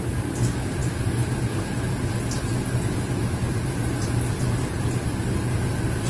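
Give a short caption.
Kitchen faucet running steadily into a sink as greens are rinsed by hand under the stream, with a few faint clicks and a steady low hum beneath.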